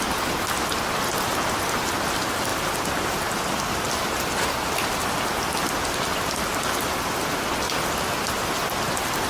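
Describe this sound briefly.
Steady rain falling, an even hiss with many separate drops ticking sharply through it.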